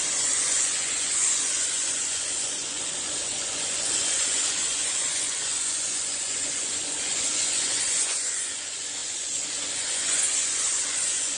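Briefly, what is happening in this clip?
Air spray gun hissing as paint is sprayed, the hiss swelling and dipping with each pass.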